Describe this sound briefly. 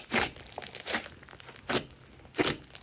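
Hands squishing, pressing and poking a large mass of glossy slime, giving irregular sharp clicks and pops of trapped air. They come in clusters broken by short quiet pauses.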